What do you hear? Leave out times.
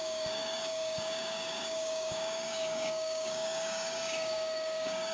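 Tamashio 7.4 V cordless handheld mini vacuum cleaner running at full speed: a steady high-pitched motor whine over a rush of air.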